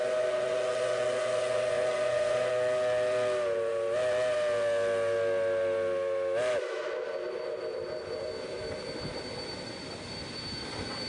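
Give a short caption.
Geared steam locomotives whistling.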